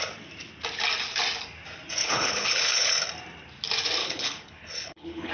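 Rattling and scraping in several bursts as dried rice ada pieces are tipped into a pot of coconut milk to cook for ada pradhaman. The sound cuts off suddenly about five seconds in.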